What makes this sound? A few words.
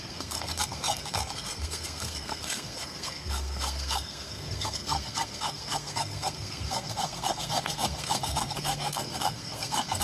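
knife scraping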